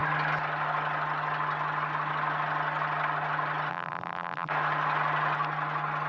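Zenith STOL CH 750 light aircraft's engine and propeller running steadily at low taxi power, heard inside the cockpit, as a constant low hum with a broad rushing drone over it. The level eases slightly about half a second in.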